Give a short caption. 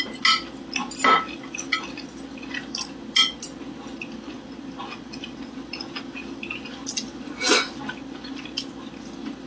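Metal spoon and fork clinking and scraping against a dish at irregular intervals as soft tofu is cut.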